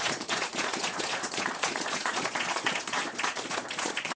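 Small audience applauding, dense steady clapping that cuts off abruptly near the end.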